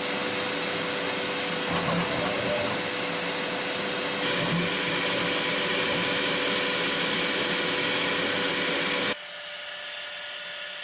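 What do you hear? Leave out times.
Bambu Lab P1S 3D printer running a print, its fans and motors giving a steady whir with a constant hum tone.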